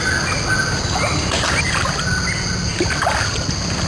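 Fast-flowing muddy stream rushing, with a steady high insect drone over it and a few short sharp knocks or splashes, one about one and a half seconds in and a couple around three seconds.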